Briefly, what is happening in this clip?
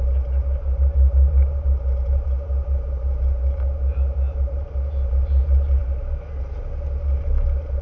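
Inflatable boat's engine running with a steady low rumble as it holds near the platform.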